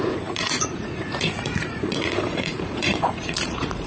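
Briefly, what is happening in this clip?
A person eating Maggi masala noodles and boiled egg close to a clip-on microphone.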